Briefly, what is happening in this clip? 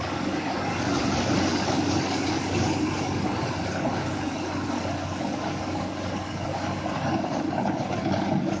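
Sonalika RX 90 4x4 tractor's diesel engine running under load while the Landforce mulcher it pulls shreds straw stubble, a dense, steady mechanical din.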